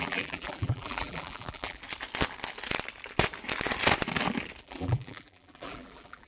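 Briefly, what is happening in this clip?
Foil wrappers of Panini Prizm trading-card packs crinkling and tearing as packs are opened.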